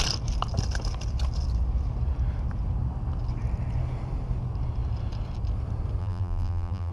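Steady low outdoor rumble. About half a second in there is a sharp click, followed by a short hiss.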